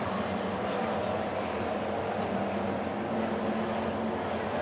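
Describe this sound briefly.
Several slingshot race car engines running hard as the small cars lap a dirt oval. Their pitches rise and fall as they accelerate and pass.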